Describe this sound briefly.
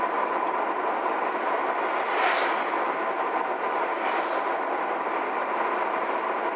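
Car driving on a paved road, heard from inside the cabin: a steady rush of tyre and road noise, with four brief swells of hiss spread through.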